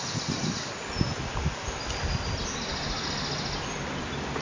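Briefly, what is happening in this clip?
Lakeside birdsong.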